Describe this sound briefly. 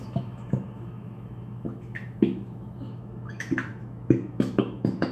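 Plastic glue bottle squeezed by hand.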